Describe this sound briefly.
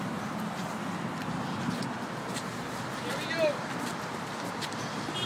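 Indistinct voices of people close by, over a steady outdoor background noise, with a few faint clicks.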